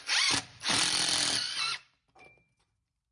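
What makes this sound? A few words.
cordless drill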